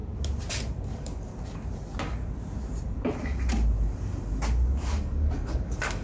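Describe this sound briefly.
Scattered light clicks and knocks of hands handling a plastic oil funnel and parts at a scooter engine's oil filler, over a low steady rumble.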